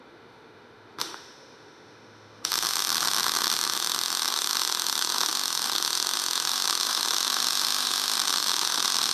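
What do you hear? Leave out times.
Wire-feed welder's arc crackling steadily while a bead is run on steel pipe.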